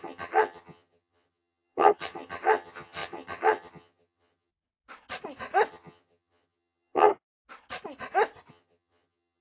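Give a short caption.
A dog vocalizing.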